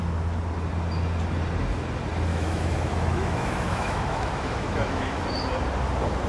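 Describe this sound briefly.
Road traffic passing close by.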